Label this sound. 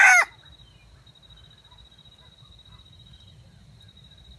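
rooster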